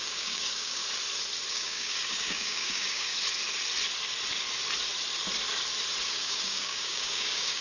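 Cubes of venison searing in hot bacon grease in an Instant Pot's stainless steel inner pot on the sauté setting: a steady sizzle, with occasional faint scrapes from the silicone spatula turning the pieces to brown each side.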